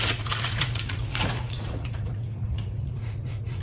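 Light rustling and crinkling of a paper fast-food sleeve handled in the hands, with faint small clicks, busiest in the first second and a half.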